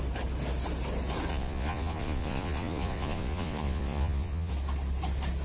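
Passenger train running along the line below, heard from a distance: a steady low rumble that strengthens about four seconds in, with scattered light clicks.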